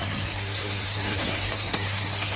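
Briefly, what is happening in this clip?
Automatic hinge assembly machine with a vibratory bowl feeder running: a steady low hum under an even hiss, with light scattered ticking of small steel parts and mechanisms.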